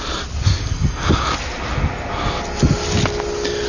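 Leafy plants and grass stalks rustling and brushing as someone pushes through them on foot, with soft low bumps of steps and camera handling.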